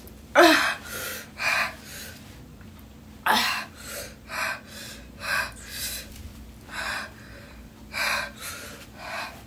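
A woman gasping and breathing hard in short, noisy breaths, about one or two a second, with sniffs. Her mouth is burning from the Paqui One Chip Challenge chili chip. The loudest gasp, about half a second in, carries a brief voiced 'ah'.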